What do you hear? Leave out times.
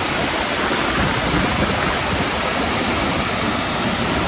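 Takakkaw Falls and the glacial meltwater torrent below it rushing over rocks: a loud, steady rush of falling and churning water.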